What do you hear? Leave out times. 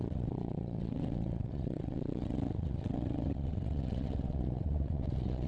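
Yamaha Raptor 700 sport quad's single-cylinder four-stroke engine running hard along a dirt trail, its pitch rising and falling with the throttle, heard from the rider's seat. Knocks and rattles from the machine bouncing over the rough ground run through it.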